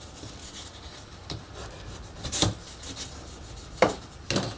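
Paper being burnished over a glued cardstock seam, rubbed by hand and then with a bone folder. The first half is a soft, faint rubbing; the second half has a few short, sharper scraping strokes, the loudest near the end.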